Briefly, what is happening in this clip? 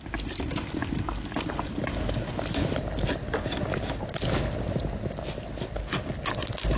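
Butcher's knife cutting and scraping meat from the bones of a carcass on a wooden table: irregular small clicks and scrapes.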